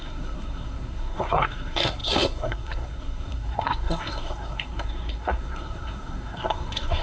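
Close-miked wet eating sounds: a mouth sucking and slurping on a sauce-coated piece of meat, with several short sticky smacks and clicks, the loudest a pair of smacks about two seconds in.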